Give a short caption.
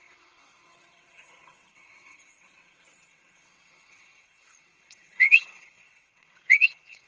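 Patterdale terrier puppies at rough play: faint scuffling and rustling in dry grass and reeds.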